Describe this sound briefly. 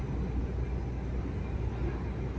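Steady low rumble of road and engine noise heard from inside a vehicle's cabin while it cruises along a highway.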